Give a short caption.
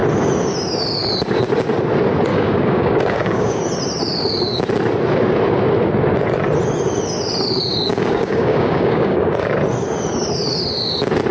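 Fireworks display with shells bursting in a rapid run of sharp bangs and crackles over a continuous rumble.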